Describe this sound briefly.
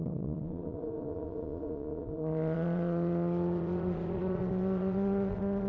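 Yamaha MT-09's three-cylinder engine through a Yoshimura R55 slip-on exhaust, running at a steady pitch that sags slightly.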